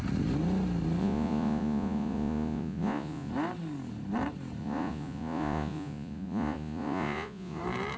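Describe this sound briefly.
Honda CBX1000's air-cooled inline-six engine through a custom exhaust.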